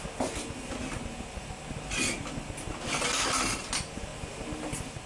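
Crockery and cutlery clinking: a few light knocks, then a short run of louder clinks about three and a half seconds in.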